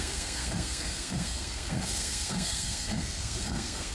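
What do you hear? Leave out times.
Two steam locomotives, LMS Royal Scot class 46100 Royal Scot and BR Standard Class 7 70000 Britannia, starting a train away.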